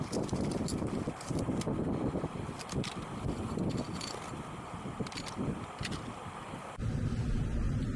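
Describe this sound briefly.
Scattered light metallic clinks and knocks of a folding steel fire-pit barbecue and its wire grill grate being handled and set up.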